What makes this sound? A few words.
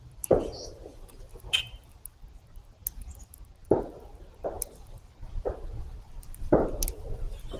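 bird pecking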